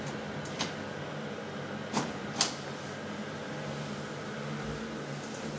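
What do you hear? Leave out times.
KONE elevator car running with a steady hum and occasional light clicks.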